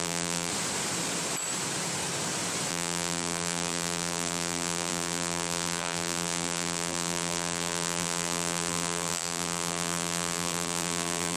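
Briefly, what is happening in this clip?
Abplanalp TFG grinder running, wet-grinding small aircraft brake pads to thickness: a steady motor hum under an even grinding and coolant hiss.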